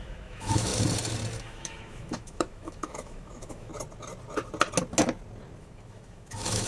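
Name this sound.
sewing machine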